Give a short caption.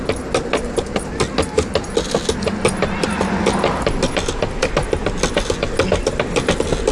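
Rapid, irregular clicking and rattling over a low rumble while being towed along a concrete sidewalk by a husky: rolling over the pavement, the dog's harness and a plastic kiddie pool held against the body all jostling.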